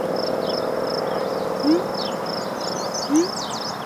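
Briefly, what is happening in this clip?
Field ambience of insects chirping in a steady, fast high-pitched pulse.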